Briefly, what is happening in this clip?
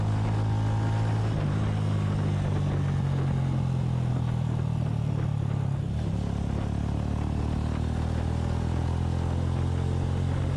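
Small motorcycle's engine running steadily as the bike cruises along the road, heard from on the bike, its pitch rising and falling a little with the throttle.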